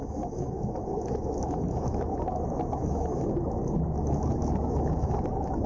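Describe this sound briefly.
Muffled, steady underwater rumble of water noise picked up by the camera in its housing.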